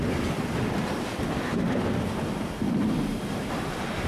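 Steady hiss of a hall's room noise, with a few soft bumps and shuffles of someone moving up to a lectern microphone.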